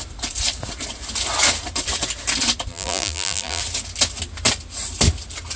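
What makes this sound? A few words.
aluminium foil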